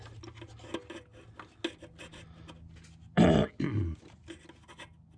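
Scattered small clicks and taps of pliers working at a plastic wire clip in the engine bay. A short, loud grunt of effort comes about three seconds in.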